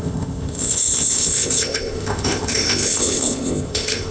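Metal shackles and chains clinking and jangling as the prisoners get to their feet and move, with a faint low steady tone underneath.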